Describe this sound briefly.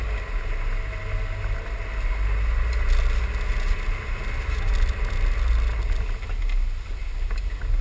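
Four-wheel-drive vehicle driving off-road across a rough field, heard from inside the cabin as a steady low rumble of engine and tyres.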